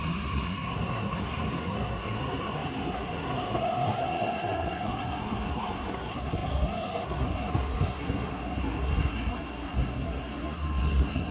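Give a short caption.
Bombardier Talent 2 (class 1442) electric multiple unit pulling away and accelerating, its traction drive whining in a slowly rising pitch over steady high tones and a low rumble of the train on the track.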